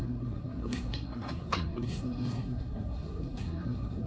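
Electric potter's wheel running with a steady low hum, with a few short clicks about one to two seconds in as the clay is worked.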